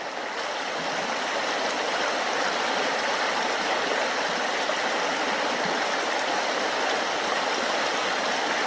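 Taiga river running with a steady rush of water.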